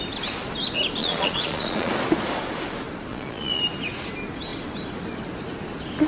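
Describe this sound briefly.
Small birds chirping and twittering on and off over a steady background hiss.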